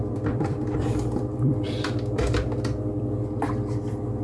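A few light plastic clicks and knocks as personal blender cups are handled after blending, over a steady low hum.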